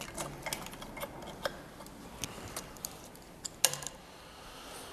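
Irregular small clicks and taps of plastic clips, connectors and hoses being worked loose by hand on an engine being stripped, with one sharper click about four seconds in.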